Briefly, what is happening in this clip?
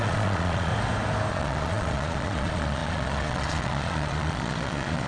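Claas Lexion 570+ combine harvester working, cutting spring barley with its Vario 750 header: a steady engine and threshing hum with a few held tones.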